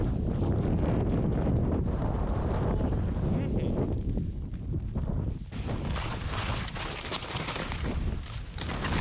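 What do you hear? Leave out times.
Strong wind buffeting an action camera's microphone as a snowboard rides downhill.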